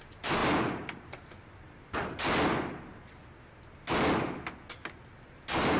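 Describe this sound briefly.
9mm Glock 17 pistol firing at a slow, steady pace.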